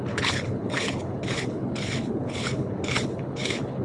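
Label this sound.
footsteps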